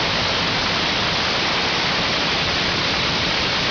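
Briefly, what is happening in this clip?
Nitro-burning supercharged Top Fuel Hemi engine running during a pit warm-up, so loud that the microphone is overloaded: a steady, harsh static-like din with no distinct engine note.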